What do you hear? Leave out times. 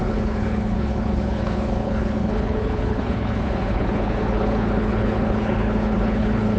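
Steady drone of ship diesel engines from a harbour tug and a tall ship under way.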